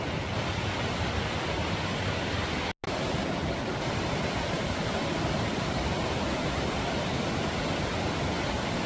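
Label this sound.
water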